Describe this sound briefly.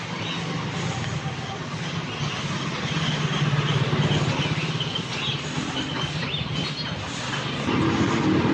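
A passenger jeepney drives past close by.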